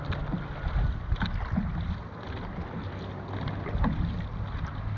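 Dragon boat paddles pulling through the water, with a few sharp splashes at uneven intervals over a low rumble of wind on the microphone.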